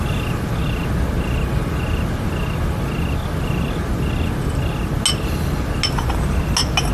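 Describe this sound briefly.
Crickets chirping steadily, a short high chirp repeating under a quiet room ambience.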